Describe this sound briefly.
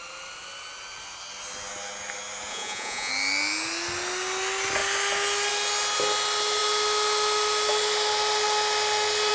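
Dremel rotary tool with a cut-off disc spinning up and running at speed. Its pitch sags and the sound turns loud and rough as the disc cuts through a model railway rail. After a couple of short stops it is switched off and winds down with a falling whine.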